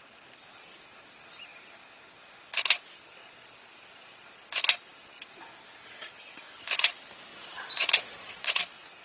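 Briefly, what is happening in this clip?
Six sharp shutter clicks from a single-lens reflex camera.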